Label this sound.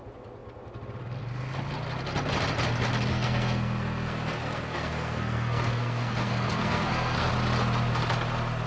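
UTV snowplow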